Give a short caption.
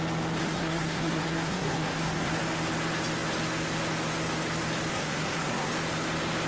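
Tractor-driven forage blower running at steady speed as chopped hay is fed in from a forage wagon and blown up the pipe into a silo, during silo filling. Loud and unchanging: a constant mechanical hum under a steady hiss of air and hay.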